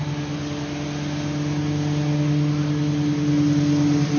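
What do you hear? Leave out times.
A Honda 270 cc, 8.5 hp single-cylinder engine running steadily at a distance, a low pitched hum that grows louder and fainter as the machine moves along the yard.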